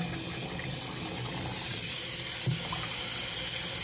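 Hot water running from a kitchen faucet into a stainless steel sink of turnip greens as they are washed by hand. There is a brief thump about two and a half seconds in.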